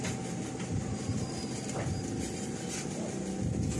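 Steady mechanical rumble with a constant hum, broken by a few faint light clicks.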